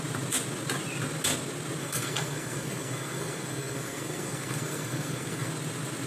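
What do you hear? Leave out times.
Steady low kitchen hum from a lidded wok of soup heating on a lit gas burner.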